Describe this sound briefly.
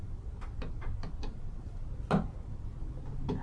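Screwdriver working a small set screw on a White 173 sewing machine's motor assembly.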